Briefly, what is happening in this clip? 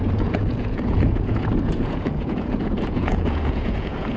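Mountain bike rolling over a rocky dirt double-track, its tyres running on loose gravel and the bike giving frequent small clicks and rattles. Steady wind noise on the microphone runs underneath.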